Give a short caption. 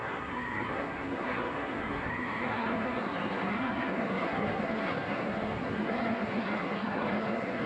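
Airbus A320 airliner on final approach, its jet engines making a steady rushing noise that grows louder as it comes nearer.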